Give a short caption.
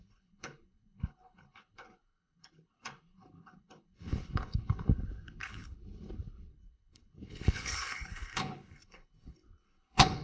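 Scattered small metallic clicks and knocks of a bolt and hand tools being worked against an engine bracket, with a couple of brief scrapes.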